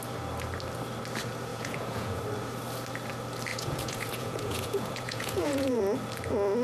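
17-day-old Kelpie puppies squirming in a pile, with soft clicks and rustling, then near the end two wavering, whining calls from a puppy.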